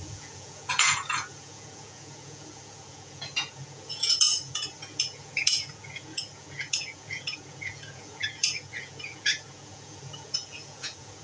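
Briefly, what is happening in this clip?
A metal spoon clinking again and again against a small ceramic bowl as something is stirred in it, over a steady low hiss. Earlier there is a low thump.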